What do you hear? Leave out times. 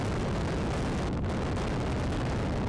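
Loud, steady wind buffeting the camera's microphone while filming from a moving car.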